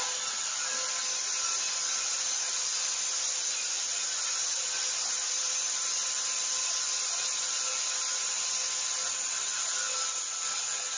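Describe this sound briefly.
Electric bench grinder running at steady speed while a steel drill bit is ground against its sanding disc. There is a hum with a few steady tones under a strong high-pitched abrasive hiss.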